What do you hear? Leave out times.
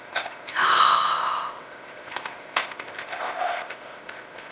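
Handling of a small zippered coated-canvas pouch with a phone pushed inside: scattered light clicks and rustles.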